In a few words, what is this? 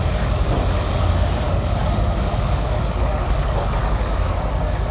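boat engine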